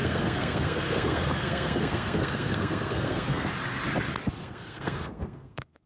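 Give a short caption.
Wind buffeting the phone microphone on a moving motor scooter, over the scooter's running engine.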